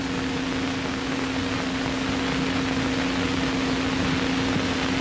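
Steady low hum with hiss: background noise of an old film soundtrack.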